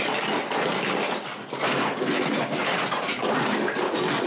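Metal kitchen utensils clattering and clinking in a crowded drawer as it is rummaged through by hand: a dense, continuous rattle.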